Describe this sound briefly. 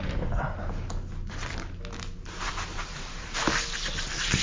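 Clear paint protection film being worked on a car bumper: crinkling, scraping and tapping as it is squeegeed and lifted.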